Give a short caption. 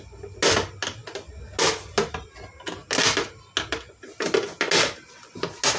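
Screwdriver and hands working on the hard plastic housing of a Janome Secio sewing machine, refitting the cover screws.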